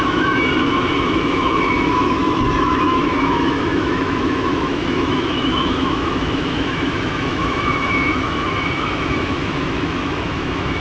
Hafen von Kloster, Insel Hiddensee, Germany - Windspiel am Hafen
Wind in den Masten und Rahen der Boote und in den nahegelegenen Büschen. Mono-Aufnahme mit Windschutz.